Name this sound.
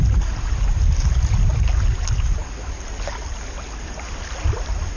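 wind noise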